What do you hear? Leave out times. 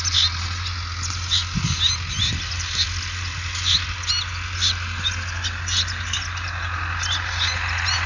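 Small birds chirping in many short, quick calls throughout, with a haze of more distant bird calls beneath and a steady low hum.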